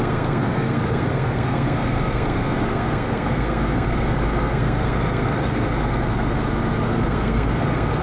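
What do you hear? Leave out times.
Steady hum of running kitchen machinery with a faint, steady high whine over it.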